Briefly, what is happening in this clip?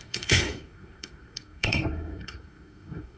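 Metal kitchen utensils (knives, a grater and other tools in a drawer) clinking and clattering as they are rummaged through.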